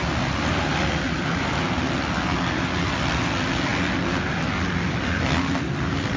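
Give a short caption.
Pack of motocross bikes racing, many engines blending into a steady drone with revs rising and falling.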